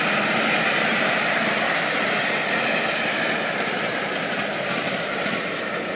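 Steady vehicle engine noise, slowly fading away.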